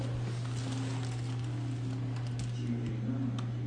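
A steady low hum with faint, indistinct room noise.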